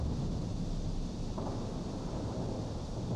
Ln., Sec., Minquan Rd., Zhongli Dist. - Under the highway
Under the highway, traffic sound, Cicada cry
Zoom H6 XY